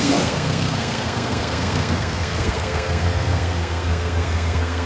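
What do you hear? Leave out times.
Turbocharged 2.5L MZR stroker four-cylinder of a Mazdaspeed 3 idling on a chassis dyno after a pull, a steady low drone.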